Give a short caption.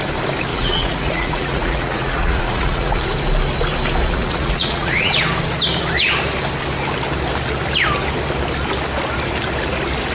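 Water trickling and pouring steadily.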